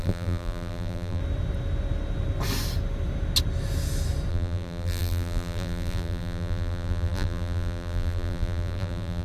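Steady low rumble inside a car's cabin, with a faint constant hum. A few soft rustles come through it, the loudest about two and a half seconds in, followed by a small click.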